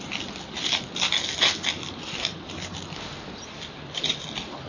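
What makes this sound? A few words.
leaves rustling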